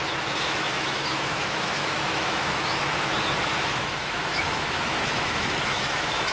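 Steady outdoor harbour ambience: a constant noisy rumble with a faint low hum under it, and a few faint, short bird chirps scattered through.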